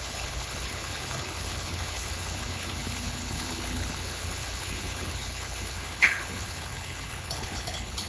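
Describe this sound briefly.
Hash brown casserole cakes sizzling steadily in butter on a hot Camp Chef flat top griddle, with faint crackles.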